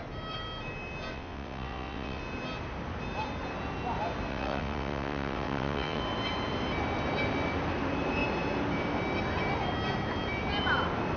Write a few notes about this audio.
Buskers, Sony ECM-MS907, Sony Hi-MD MZ-RH1